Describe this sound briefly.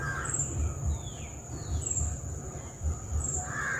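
Crow cawing: a quick run of about six caws.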